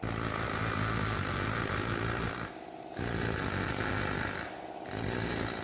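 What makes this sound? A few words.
pneumatic hammer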